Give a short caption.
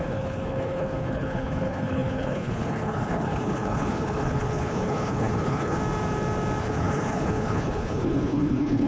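Brushless electric motor and propeller of an FPV flying wing (Motrofly DM2820 950kv motor on a 9x7.5 prop) whining steadily, with wind rushing over the onboard camera.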